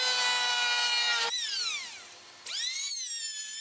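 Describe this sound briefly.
Electric hand planer running with a steady high whine.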